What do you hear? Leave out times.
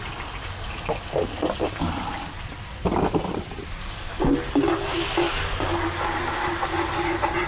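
Margarine melting and sizzling in a large wok, stirred with a metal ladle that scrapes and clinks against the pan a few times.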